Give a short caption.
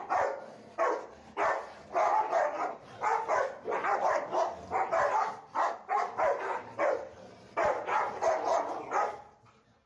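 Two Rottweilers barking and growling in rapid, near-continuous bursts as they wrestle.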